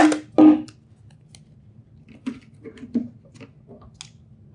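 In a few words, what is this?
label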